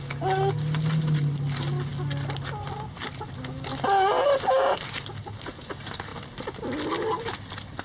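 Flock of laying hens clucking as they feed, with a loud run of squawky calls about halfway through and a shorter call near the end.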